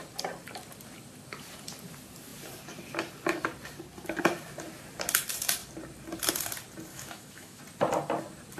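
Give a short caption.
Italian greyhound chewing and crunching a dried pig ear, with irregular crunches and crackles and a few louder bursts.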